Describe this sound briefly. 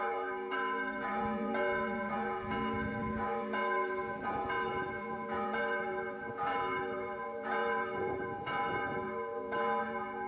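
Church bells in a tower ringing together in a continuous peal, strike after strike at an even pace, their ringing tones overlapping without a pause.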